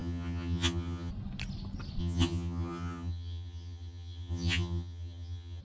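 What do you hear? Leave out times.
Steady background hiss with a few sharp clicks or taps.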